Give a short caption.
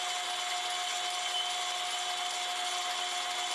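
Metal lathe running with a boring bar taking a very slow finishing pass out of the bore of a naval brass gear blank. The feed is kept slow to get rid of chatter marks and to take any spring out of the tool.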